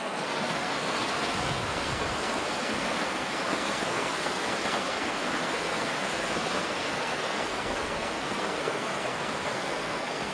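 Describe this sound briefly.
Steady rush of a small river in spring flood pouring in white-water rapids over stepped dolomite ledges.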